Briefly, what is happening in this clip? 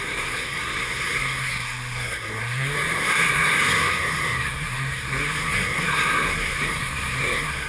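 Snowmobile engine running under the rider, revving up and dropping back again and again as it ploughs through deep snow, over a steady rushing hiss.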